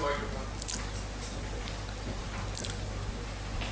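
Steady low hum of a conference room's sound system, with a faint, distant voice in the first half-second and a few light clicks.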